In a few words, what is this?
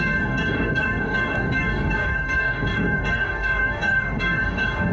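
train horn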